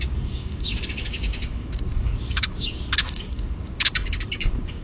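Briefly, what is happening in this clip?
Small birds chirping and twittering throughout.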